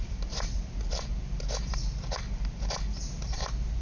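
Kitchen knife slicing a red onion on a wooden chopping board: a crisp cut ending in a knock of the blade on the board, about seven steady strokes a little under two a second.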